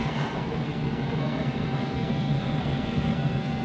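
Steady low mechanical hum of a running machine, with a faint thin high tone held over it.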